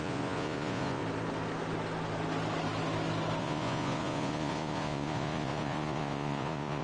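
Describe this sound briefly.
Road vehicle noise: a steady low engine hum under a wash of traffic sound that swells and fades a few times.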